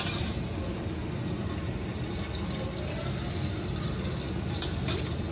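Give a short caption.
A ladle scooping hot rendered pork lard out of a wok and pouring it into a steel pot, with the metal ladle clinking sharply against the wok or pot a few times. A steady rushing noise runs underneath.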